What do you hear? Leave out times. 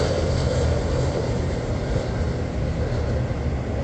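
Twin-engine jet airliner on landing approach, its engines a steady rumble and rush of noise.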